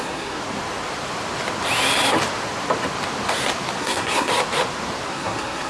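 Cordless drill run in one short burst about two seconds in, its whine rising and falling within about half a second, followed by a few faint clicks.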